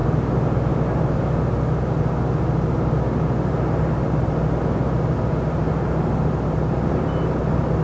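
Steady drone of a lorry cruising on a motorway, heard from the cab: a low, even engine hum with tyre and road noise, no change in speed.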